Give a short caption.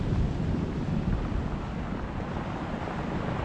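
Small waves breaking and washing on a pebble beach, with wind rumbling on the microphone.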